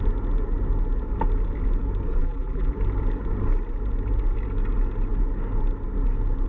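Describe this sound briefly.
Wind buffeting the microphone of a camera on a moving bicycle: a loud, steady low rumble.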